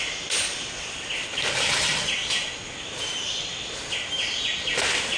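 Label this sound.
clicks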